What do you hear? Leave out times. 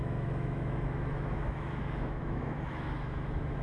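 Motorcycle engine running at road speed, heard from a camera on the moving bike together with wind and road noise.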